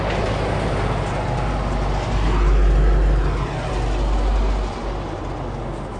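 Road traffic: a passing vehicle's noise swells to a peak about three seconds in and then fades.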